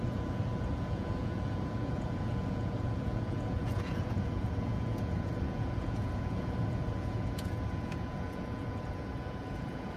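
Steady cabin noise of an airliner in flight: an even low rumble of the engines and airflow, with a faint steady tone above it.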